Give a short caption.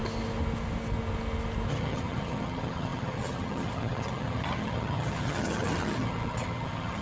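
Steady engine hum of a crane running while it hoists a timber beam, with a constant low drone and two steady tones.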